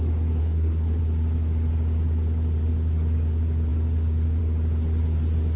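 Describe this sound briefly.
Steady hum of a 2021 Toyota RAV4 Prime's heat pump running in EV mode with the cabin heater on high, heard inside the cabin.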